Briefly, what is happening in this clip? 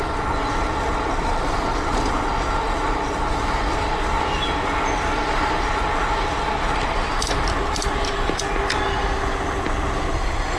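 Bicycle riding fast: steady wind rumble on the microphone with a steady whine from the moving bike, a few sharp clicks late on.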